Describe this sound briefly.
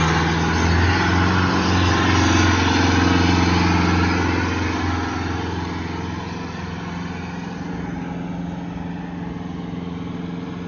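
A diesel tractor engine, newly fitted with a turbocharger, runs hard under load while pulling a field implement.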